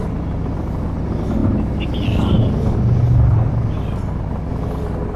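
Motorcycle engine running steadily at low revs while riding, with wind and road noise; it swells louder between about one and a half and three and a half seconds in.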